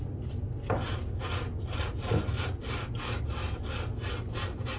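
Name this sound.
stirring utensil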